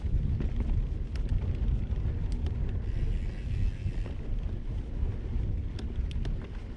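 Mountain bike ride on a sandy dirt trail: steady wind buffeting on the microphone over the rumble of the tyres rolling on the dirt, with a few sharp clicks and knocks, several close together near the end, and a brief rise of hiss midway.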